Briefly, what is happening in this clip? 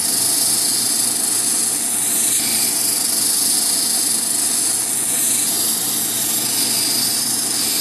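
Lapidary cabbing machine running with water on its wheels: a steady wet hiss as a tiger eye cabochon on a dop stick is worked against the 14,000-grit diamond polishing wheel.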